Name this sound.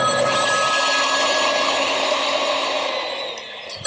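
stand mixer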